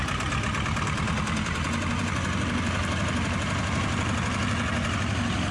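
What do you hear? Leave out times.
Small tractor diesel engines running steadily: first a Vladimirets T-25's two-cylinder air-cooled diesel working a mounted plow.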